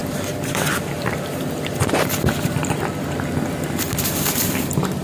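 A cat eating wet food from a steel bowl: faint chewing and licking, with a few sharp clicks, the loudest about four seconds in.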